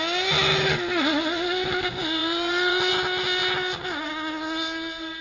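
Ice-racing car's engine revving hard as the car accelerates past on the ice track. The pitch climbs at the start, wavers about a second in, drops slightly about four seconds in, then fades as the car pulls away.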